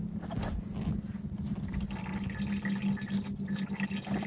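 Water sloshing and trickling in a plastic filter barrel as stones are set down into it, with a couple of light knocks about half a second in, over a steady low hum.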